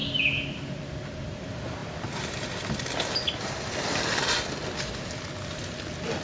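A bird chirps briefly at the start. Then there is faint rustling and scraping for a few seconds, louder about four seconds in, as a person tries to squeeze into the wooden mesh-walled snake trap.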